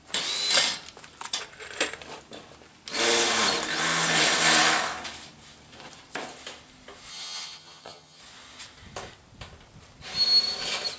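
Cordless drill run in three bursts, a short one, a longer one of about two seconds, then another near the end, backing screws out of corrugated metal roof panels. Short knocks of the metal sheets being handled come between the bursts.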